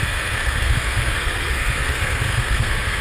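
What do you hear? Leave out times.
Steady rush of a shallow river flowing, with a low rumble of wind buffeting the microphone.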